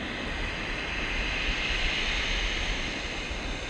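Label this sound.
surf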